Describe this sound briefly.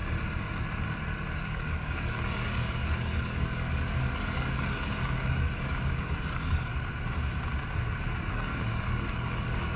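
Snowmobile engine running steadily while riding, with wind on the microphone.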